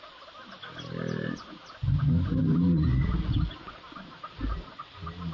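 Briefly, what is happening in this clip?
Deep growls and moans in several bursts.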